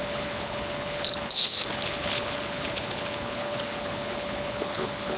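A grounded cicada buzzing in two brief high bursts about one and a half seconds in, a short one and then a louder one, as the cat paws at it. A few faint ticks follow.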